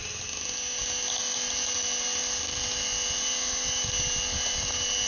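Electric hand mixer running steadily, its twin beaters whipping strained yogurt (chakka) and sugar in a steel bowl. The motor's whine has just spun up and settles within the first moment, then holds at an even pitch.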